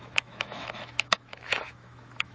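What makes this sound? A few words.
clicking objects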